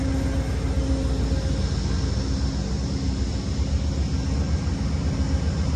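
Amtrak GE P42DC diesel locomotives idling at a standstill: a steady low rumble with a faint steady hum over it.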